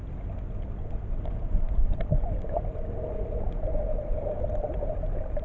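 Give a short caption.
Sea water heard through a submerged camera housing.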